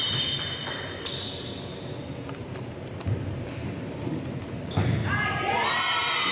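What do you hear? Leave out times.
Echoing gym noise at a girls' volleyball match.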